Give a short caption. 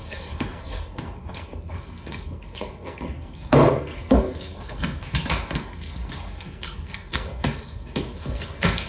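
Two people eating rice and fish curry by hand from steel platters: wet squelching and smacking of fingers working the rice and of chewing, with irregular clicks and knocks.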